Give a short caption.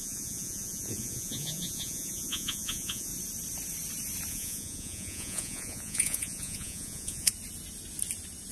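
Outdoor wetland ambience.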